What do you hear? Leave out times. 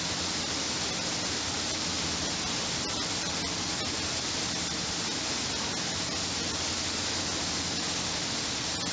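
Steady loud rush of a motor boat's churning wake water together with the steady low hum of its engines, unchanging throughout.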